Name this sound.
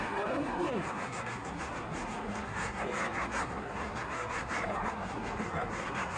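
scrub brush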